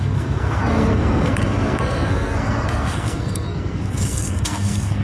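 Steady low outdoor rumble with brief rustles and scrapes. The first, right at the start, is paper rustling as chopped chocolate pieces slide off a paper sheet into a plastic blender jar; a few more come near the end.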